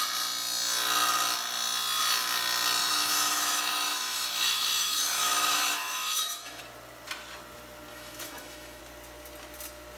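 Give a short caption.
Small wet tile saw running, its diamond blade grinding into a ceramic tile as the tile is fed against it to cut a curve. The grinding comes in three long bouts, with quieter stretches of the motor's steady hum in between.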